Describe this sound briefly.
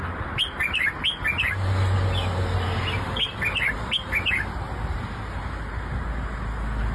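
Red-whiskered bulbul singing.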